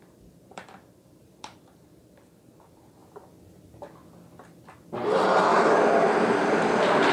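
Shark vacuum cleaner switched on about five seconds in, its motor starting abruptly and then running with a loud, steady whir. Before that there are only a few faint clicks.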